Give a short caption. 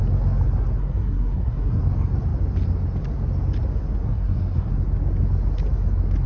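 Steady low rumble of wind buffeting the microphone on an open waterfront plaza.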